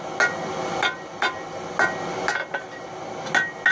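Hand hammer striking a chain link held in chain-making tongs on a steel anvil, about two blows a second, each with a short bright metallic ring; the last few blows are the loudest.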